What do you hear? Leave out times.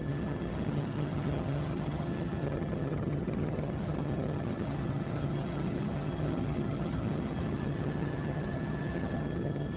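Helicopter cabin noise in flight: the rotor and engine make a loud, steady drone with a thin, unchanging high whine on top, heard from inside the cabin.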